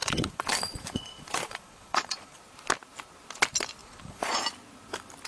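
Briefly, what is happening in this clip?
A 1:18 scale Ferrari model car cracking, snapping and crunching under sneaker soles stamping and grinding on paving stones.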